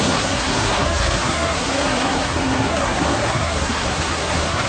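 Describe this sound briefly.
Japan Coast Guard patrol ship Fuso passing: a steady low rumble under the wash of its bow wave and the choppy water, with wind.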